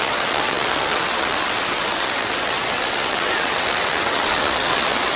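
Steady rushing noise of a gale-force wind blowing across the beach.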